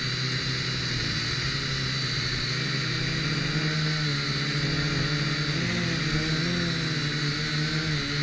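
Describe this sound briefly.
The Blade mQX quadcopter's four small electric motors and propellers whining steadily close up, the pitch wavering as the motors speed up and slow down to hold the tiny quad against the wind.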